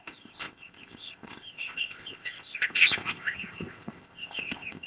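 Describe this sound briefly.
A flock of two-month-old colour bird chickens clucking and cheeping continually, many short overlapping calls.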